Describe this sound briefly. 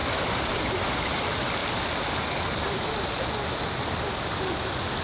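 Running water of a garden stream.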